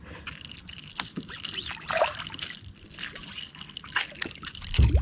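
Water splashing and trickling at the side of a kayak while a hooked piranha is brought in, with scattered small splashes and knocks. A dull, louder knock comes near the end.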